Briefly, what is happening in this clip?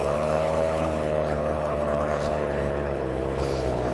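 Small engine of a motorized track drive for skis running under load.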